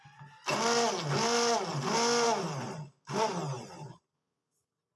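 Immersion hand blender puréeing softened, boiled tomatoes in a pan, run in pulses. A long burst of about two and a half seconds has the motor's pitch rising and falling three times. A shorter burst follows, and the motor stops about four seconds in.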